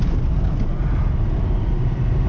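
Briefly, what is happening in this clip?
Classic Lada Zhiguli engine and road noise heard from inside the cabin, driven hard on a rough, potholed snow track.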